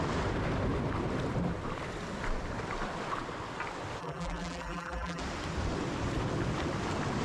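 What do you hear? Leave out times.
Wind buffeting the microphone over the wash of sea waves, the level swelling and easing.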